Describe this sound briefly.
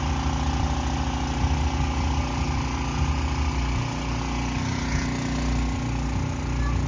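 An engine running steadily.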